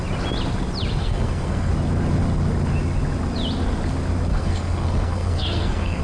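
A songbird giving a few short, quickly falling high chirps, about four in all, with a couple of brief steady whistled notes between them, over a faint steady low background hush.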